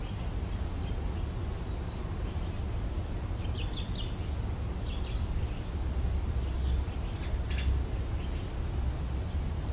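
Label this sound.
applause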